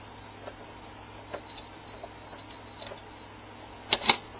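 Small scattered clicks and ticks of fingernails prying at the thin metal frame along the edge of an LCD panel, with two sharper clicks close together near the end.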